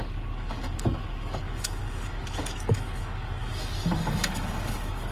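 A few light knocks and taps of a side mirror being fitted against a bare car door frame, the sharpest about two and a half seconds in, over a steady low hum of vehicle engines running.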